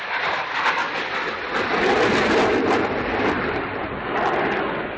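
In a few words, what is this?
jet engine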